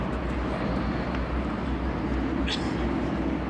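Steady distant drone of Harvard trainers' Pratt & Whitney R-1340 Wasp radial engines and propellers passing overhead in formation, with a short sharp high sound about two and a half seconds in.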